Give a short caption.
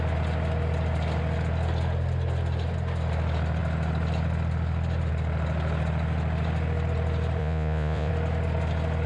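Massey Ferguson 245 tractor engine running steadily under load, pulling a Massey Ferguson 120 square baler as it picks up hay.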